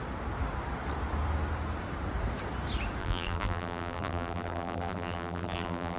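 Steady rushing outdoor ambience, with a few short high chirps around the middle.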